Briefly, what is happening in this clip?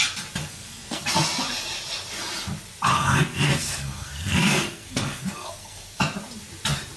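Intermittent knocks and clatter at bathroom sinks, mixed with short grunts and other brief vocal noises.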